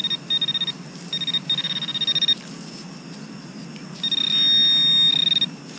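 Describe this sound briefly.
Metal detector beeping on a buried target: a run of short, high beeps.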